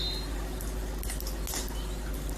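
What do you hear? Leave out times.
Wood campfire crackling, with irregular sharp snaps and pops from the burning sticks. A bird calls several times in short, falling chirps.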